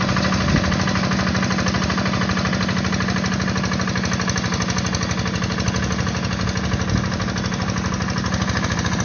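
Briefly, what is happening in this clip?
Single-cylinder diesel engine of a two-wheel hand tractor running steadily under load while plowing a flooded rice paddy, growing slightly fainter as the tractor moves away.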